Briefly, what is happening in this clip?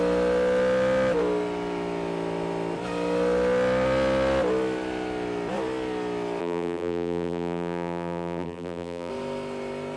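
Yamaha MT-10's crossplane inline-four breathing through an Austin Racing aftermarket exhaust, ridden hard: the revs climb in pitch under acceleration and drop sharply at each gear change. This happens several times, with the engine easing and falling in pitch in between.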